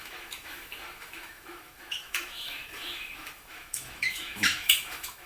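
Close-mic chewing of crunchy raw cucumber: irregular crunches and wet mouth clicks, loudest about four and a half seconds in.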